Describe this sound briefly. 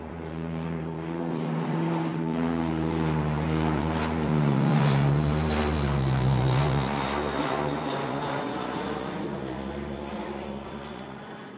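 C-2 Greyhound's twin Allison T56 turboprop engines flying past: a propeller drone that swells and dips, with a faint high turbine whine falling slightly in pitch.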